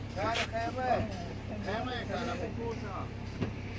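Men talking, heard over a steady low hum of an idling vehicle.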